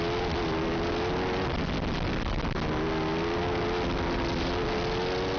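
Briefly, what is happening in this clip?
Loud on-board sound of a 250 cc four-stroke racing kart engine at speed. Its pitch climbs and falls over and over as the throttle opens and closes through the corners.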